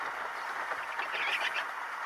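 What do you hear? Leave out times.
Steady in-cab vehicle noise picked up by a dashcam in slow traffic.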